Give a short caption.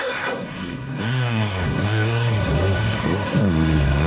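Sidecar motocross outfits' engines revving up and down as they race past.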